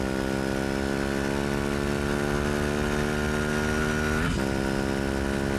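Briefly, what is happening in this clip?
Aprilia RS 457's parallel-twin engine at high revs under hard riding. The pitch climbs with two quick gear changes early on.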